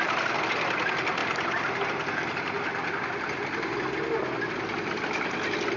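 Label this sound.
tank engine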